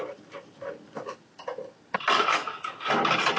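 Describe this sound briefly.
Hands handling wires at a power supply's screw terminals inside a plywood control box.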